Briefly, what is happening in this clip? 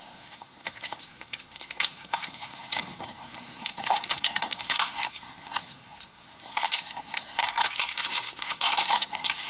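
Spark plug wires being pulled off an old plastic distributor cap and pushed onto a new one by gloved hands.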